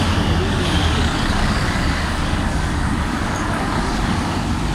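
Town-centre road traffic: a double-decker bus and cars passing, a steady noise of engines and tyres.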